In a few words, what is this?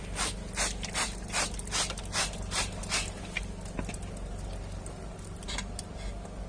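spray bottle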